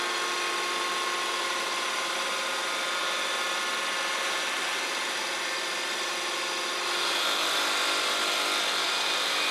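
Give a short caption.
An electric power tool's motor running steadily with a whine made of several steady tones.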